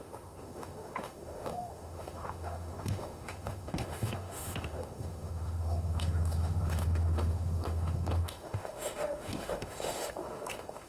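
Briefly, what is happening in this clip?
Close-miked eating by hand: chewing and crunching of rice, curry and fried small fish, with many sharp wet mouth clicks and smacks.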